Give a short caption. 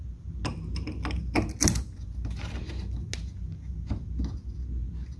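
Clicking and scraping of a metal radiator cap being handled at the plastic filler neck of a cold radiator.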